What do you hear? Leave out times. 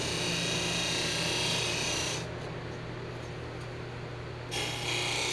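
Electric bench buffer running with a soft buffing wheel, polishing a strip of stainless steel trim: a steady motor hum under a hissing rub while the trim is held against the wheel.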